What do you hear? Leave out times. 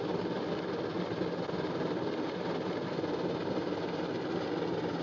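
Steady, loud rumble and rush of running noise, heard from a vehicle travelling at speed alongside a New Zealand Railways Ja-class steam locomotive. The locomotive working under steam is mixed in, with no distinct beat.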